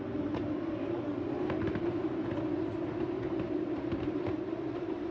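A bunched pack of Formula 2 race cars passing at high revs: a loud, dense, steady drone of many engines together.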